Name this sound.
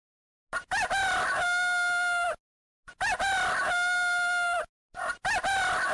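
rooster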